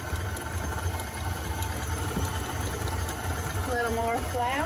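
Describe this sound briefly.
KitchenAid stand mixer's motor running steadily, its flat beater turning through thick banana bread batter in a stainless steel bowl.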